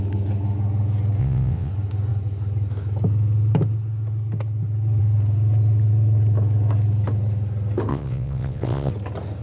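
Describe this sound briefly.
A vehicle engine idling steadily, with scattered knocks and scrapes as a steel hot water heater is handled.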